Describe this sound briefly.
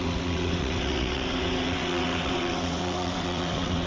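Engine of a Vermeer VacTron LP573XDT vacuum excavator running steadily: a constant hum under a broad hiss.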